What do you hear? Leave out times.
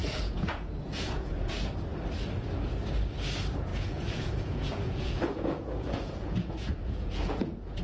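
Back massage in a barber's chair: irregular slaps and thuds of hands working the back and shoulders, over a steady low rumble.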